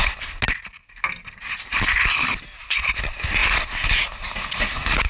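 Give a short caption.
Clothing fabric rubbing and scraping against the camera and its microphone, loud and rough.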